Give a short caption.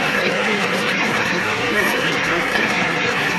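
Jet fuel rushing through the open refuel valves into the refuel manifold of a Boeing 737 NG during pressure refuelling as the tanks fill: a steady rushing noise.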